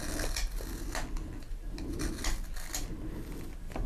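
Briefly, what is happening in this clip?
Small handheld plastic pencil sharpener shaving a wooden 2B pencil: a faint run of repeated rasping, grinding strokes with small clicks as the pencil is turned in the blade, giving a very sharp point.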